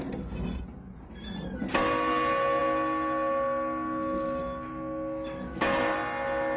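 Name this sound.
tower bell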